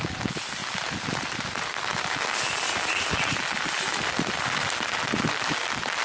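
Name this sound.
rain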